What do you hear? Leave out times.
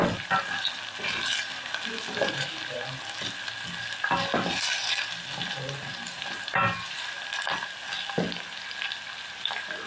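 Sliced red onions sizzling in oil in a stainless steel pot, a faint steady hiss. A wooden spoon stirs them.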